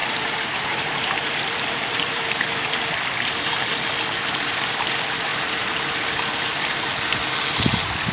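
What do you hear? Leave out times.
Water sloshing and swishing around legs wading through a shallow ditch.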